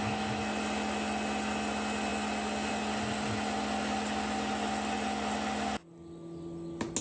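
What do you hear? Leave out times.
Tormach PCNC 1100 CNC mill profile-cutting a 6061 aluminium part under flood coolant. The spindle runs at a steady pitch while low tones rise and fall as the cut moves around the profile.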